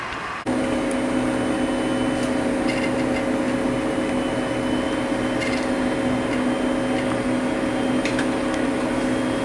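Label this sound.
machine hum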